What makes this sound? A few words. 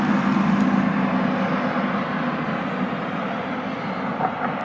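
traffic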